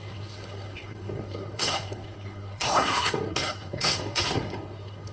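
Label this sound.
stirring pan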